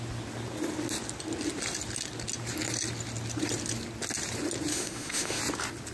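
Footsteps crunching through dry leaf litter and sticks, an irregular run of crackles and snaps, with a faint steady low hum underneath.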